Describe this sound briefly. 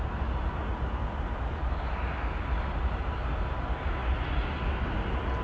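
Airbus A380's four Engine Alliance GP7200 turbofans running, with a steady whine over a broad jet rumble that grows louder as the aircraft rolls nearer.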